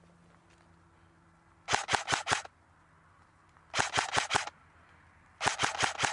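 Airsoft rifle firing three short bursts of rapid shots, each lasting well under a second, with pauses of about a second and a half between them; the last burst is the longest.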